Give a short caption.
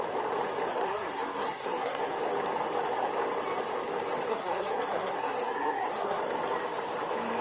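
Steady rushing noise of a pot of tripe cooking on a gas stove, its water boiling off.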